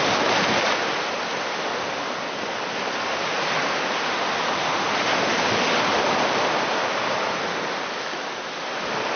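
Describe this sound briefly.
Black Sea surf breaking on the beach.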